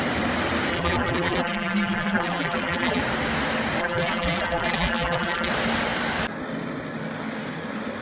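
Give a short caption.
Jet ski engine running at speed over wind and water noise.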